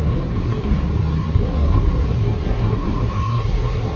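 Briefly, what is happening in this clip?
BART Fleet of the Future train pulling away and gathering speed, heard from inside the car: a low rumble that grows louder.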